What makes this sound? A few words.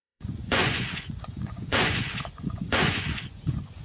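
gunshot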